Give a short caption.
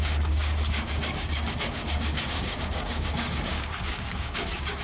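A cloth pad rubbed quickly back and forth by hand on a pickup truck's painted metal door, in a rapid, even swishing rhythm. It is polishing oxidized, chalky paint with a liquid paint cleaner.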